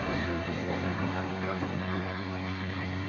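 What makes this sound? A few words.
crane truck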